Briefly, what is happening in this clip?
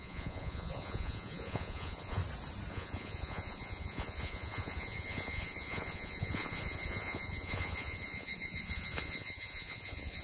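Steady high-pitched drone of a summer insect chorus, typical of cicadas in the trees.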